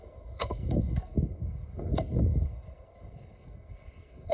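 Three sharp wooden knocks of firewood being handled, about a second and a half apart, the last the loudest, over gusty wind rumbling on the microphone.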